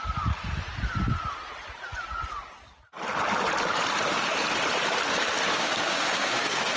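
Small mountain stream running over rocks, a steady rush of water. For the first three seconds it is fainter, with a bird giving a short falling chirp about once a second and some low thumps, then it cuts to the fuller, steady sound of the water.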